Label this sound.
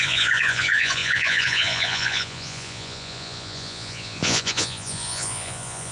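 bird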